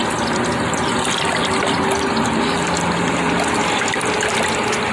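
Lake water lapping and trickling close by: a steady wash of small ripples with many little splashes and drips.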